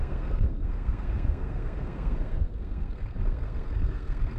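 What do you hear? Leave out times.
Ford F350's 7.3 Powerstroke diesel engine running as the truck camper is driven and turned around on a rocky dirt track. A loud, uneven low rumble of wind on the microphone lies under it.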